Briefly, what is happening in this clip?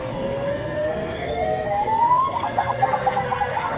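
Sirens on police and Rangers patrol vehicles, several wailing over one another.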